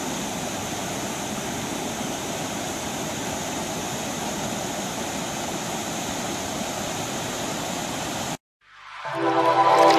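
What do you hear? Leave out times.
River water rushing over rocks and stones in a steady wash, breaking off briefly a few times.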